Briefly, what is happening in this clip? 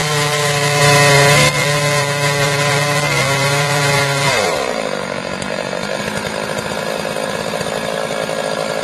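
Stihl chainsaw ripping a log lengthwise into lumber.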